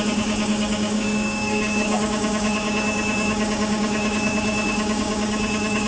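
CNC milling spindle running steadily with a hum while a small end mill engraves a steel roller for a mask-making machine. A faint high tone comes and goes about every second and a half.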